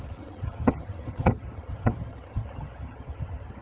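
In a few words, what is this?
knocks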